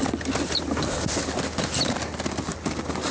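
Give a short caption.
Ortolan buntings caught in a wire-mesh cage trap fluttering against the mesh while the trap is handled, with rustling and clicking of wire and dry grass. A few brief high chirps are heard.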